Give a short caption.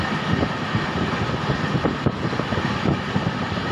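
Long-distance passenger train running along the track: a steady rumble and rattle of the coaches and wheels.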